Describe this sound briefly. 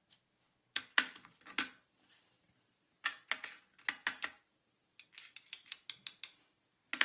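Tweezers and small lock pins clicking and tapping against a metal pin tray as a lock cylinder is taken apart.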